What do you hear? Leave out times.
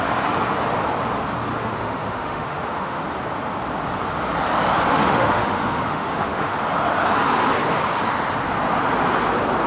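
City road traffic: cars passing one after another, each swelling and fading.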